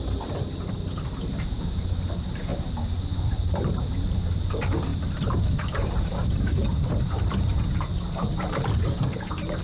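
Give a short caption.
Wind buffeting the microphone and small waves slapping and lapping against the hull of an aluminium boat.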